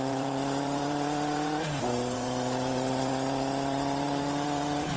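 A vehicle engine accelerating. Its pitch climbs slowly, drops sharply about two seconds in as if at a gear change, then climbs again and drops once more near the end.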